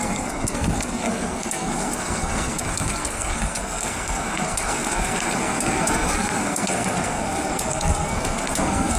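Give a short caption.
Steady outdoor rush of sea and wind over a rocky shore, dotted with many small clicks and knocks from footsteps on rock and rattling spearfishing gear.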